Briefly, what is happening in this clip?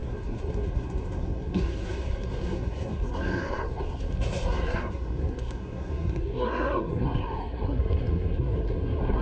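Steady low rumble of a moving Amtrak passenger train heard from inside the coach, with other passengers' voices in the background.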